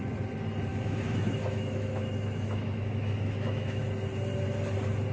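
Combine harvester running steadily in the wheat, a low, even machine drone heard from inside the cab.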